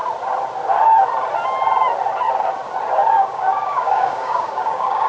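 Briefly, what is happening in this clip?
A large flock of common cranes calling: many overlapping bugling calls in a continuous chorus.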